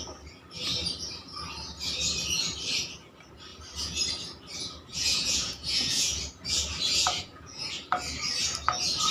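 Birds chirping in short repeated bursts, about one a second, with a few faint light clicks near the end.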